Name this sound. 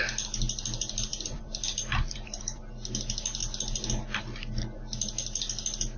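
computer peripheral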